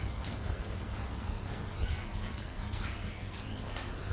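Insect trilling steadily at a high pitch over a low hum, with a few faint ticks.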